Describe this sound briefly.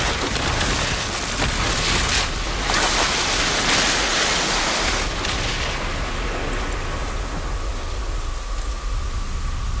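TV drama soundtrack.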